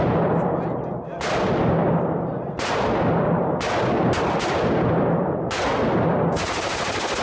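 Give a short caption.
M249 SAW, a belt-fed 5.56 mm light machine gun, fired on full auto in repeated short bursts with brief pauses between them. Each burst rings out with a fading echo inside an indoor range.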